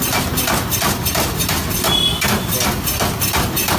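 Long knife and metal scraper chopping shawarma chicken on a steel tray: a quick metallic clatter of about four strikes a second.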